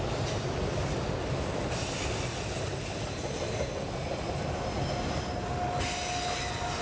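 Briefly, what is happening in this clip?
Freight train of autorack cars rolling past on a curve: a steady rumble of wheels on rail with high-pitched wheel squeal coming and going and some clickety-clack at the rail joints.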